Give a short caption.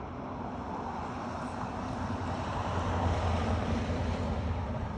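Road traffic on the street.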